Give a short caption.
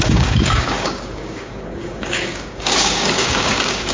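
Clear plastic bag crinkling as it is handled and opened, with scattered light clicks of small steel toy dishes.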